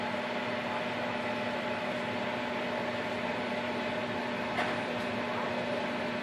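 Steady hum of a running kitchen appliance, holding a few fixed tones, with one soft knock about five seconds in.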